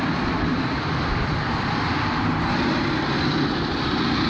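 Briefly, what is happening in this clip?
M-84 main battle tank's V12 diesel engine running under load as the tank drives and turns on gravel, its note swelling and easing.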